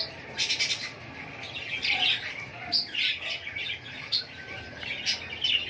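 Cage birds chirping and squawking: a busy run of short, sharp, high calls coming irregularly, several a second at times.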